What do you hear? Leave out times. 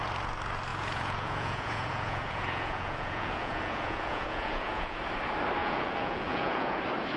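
Boeing 787 twin turbofan engines at takeoff power, a loud, steady jet roar with a low rumble beneath.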